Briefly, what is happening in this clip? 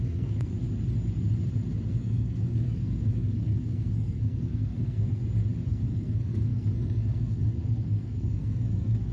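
Passenger aircraft in flight heard from inside the cabin: a steady, even low rumble of engine and airflow noise.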